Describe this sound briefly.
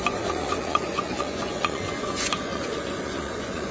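Steady street noise of motor vehicle engines running.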